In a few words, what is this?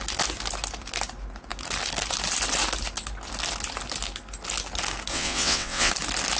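plastic packet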